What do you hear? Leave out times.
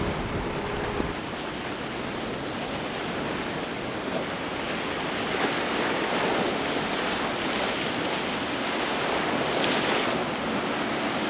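Motorboat wakes and choppy waves rushing and splashing, with wind buffeting the microphone.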